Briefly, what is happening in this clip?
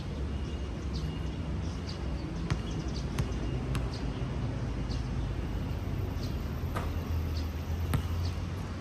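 Basketball bouncing on an outdoor court: sharp thuds at irregular intervals.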